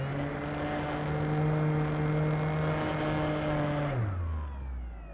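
Scale P-51 Mustang RC model's motor and propeller, heard from on board. It is throttled up sharply into a steady high whine, held for about four seconds, then throttled back. The pitch then slides down and rises again.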